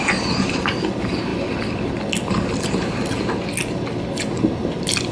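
A person chewing a bite of sushi roll close to the microphone, with short wet mouth clicks and smacks at irregular intervals.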